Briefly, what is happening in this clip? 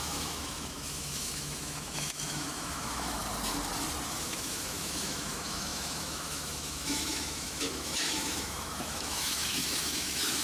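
Meat sizzling over the flames of a Cuisinart CGG-200 portable propane gas grill: a steady hiss with a few small pops.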